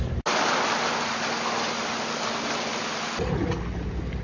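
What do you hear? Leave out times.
Sea surf washing against rocks under a low rumble of wind on the microphone.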